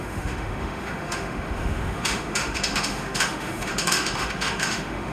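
A quick run of light clicks and ticks, from about one and a half seconds in to about five, as a bolt is fitted and turned by hand into the steel upright of a treadmill frame during assembly.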